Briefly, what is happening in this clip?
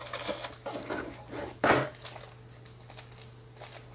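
Small clear plastic bag of screws and wall anchors being handled.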